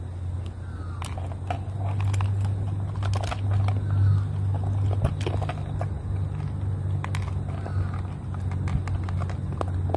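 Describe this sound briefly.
Small dog eating from a plastic bowl: irregular crunching and sharp clicks of food and teeth against the bowl, over a steady low hum.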